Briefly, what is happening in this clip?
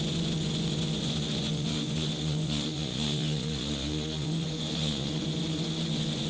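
Brushless motors and propellers of a DJI F450 quadcopter in flight, heard from a camera fixed on its frame: a loud, steady buzzing hum whose pitch drifts slightly up and down as the throttle changes.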